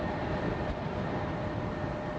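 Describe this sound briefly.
Airbus A320-232's IAE V2500 turbofans running at low power while the airliner taxis and turns: a steady jet whine over a wide rumble.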